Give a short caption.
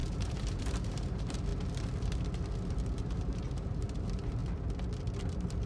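Car cabin sound while driving in rain: raindrops pattering on the windscreen and body over the steady rumble of road and engine noise.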